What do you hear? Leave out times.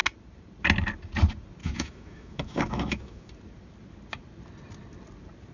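3D-printed plastic hex tiles clicking and snapping as they are pulled off and pressed onto the arms of a fidget-spinner hub: an irregular run of sharp clicks and knocks.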